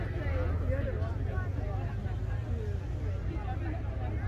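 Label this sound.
motorcycle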